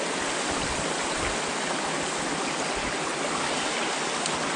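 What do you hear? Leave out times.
Running water of a small creek: a steady, even rush.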